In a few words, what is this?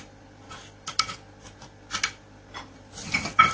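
mortar and pestle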